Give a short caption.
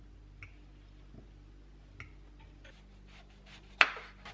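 Kitchen knife cutting eggplant into chunks on a wooden cutting board.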